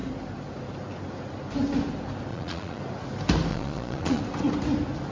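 A few sharp slaps of gloved punches landing in boxing sparring, the loudest about three and a half seconds in, over a steady background noise.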